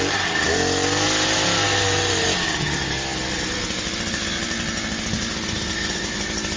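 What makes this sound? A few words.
pole chainsaw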